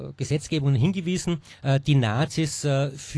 Innstraße, Innsbruck, Österreich - Speakers Corner: Historian Horst Schreiber in the Park
Innsbruck, Austria, 7 June 2018, ~19:00